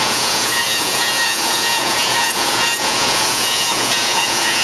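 Wooden-hanger woodworking machine and its dust extraction running steadily: a loud continuous hiss with faint whining tones coming and going.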